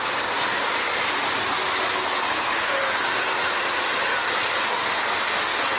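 ICE high-speed electric train passing close at speed: a loud, steady rush from its cars going by, with no let-up.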